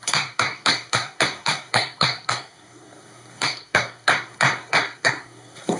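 Rapid, evenly spaced sharp taps on a Holley 600 carburetor, about four a second, in two runs with a short pause between and a couple more near the end, as a stuck part is knocked loose during disassembly.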